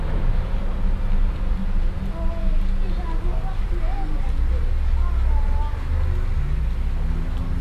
clervaux, train station
At the Clervaux train station at noon on a hot and windy summer day.
People waiting for the hourly arriving train. The train drives into the station, people enter, a whistle, the train leaves.
Clervaux, Bahnhof
Am Bahnhof von Clervaux um die Mittagszeit an einem heißen und windigen Sommertag. Menschen warten auf den stündlich eintreffenden Zug. Der Zug fährt in den Bahnhof ein, Menschen steigen ein, ein Pfeifen, der Zug fährt ab.
Clervaux, gare ferroviaire
Midi à la gare ferroviaire de Clervaux, un jour d’été chaud et venteux. Des personnes attendent le train qui arrive toutes les heures. Le train entre en gare, des passagers montent, le train repart.
Project - Klangraum Our - topographic field recordings, sound objects and social ambiences